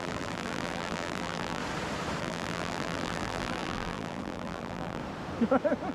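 Rocky mountain stream rushing over stones, a steady even rush of whitewater. Near the end a person's voice briefly cuts in over it.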